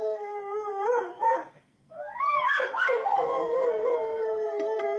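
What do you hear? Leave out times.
A dog howling along to a child blowing a plastic recorder.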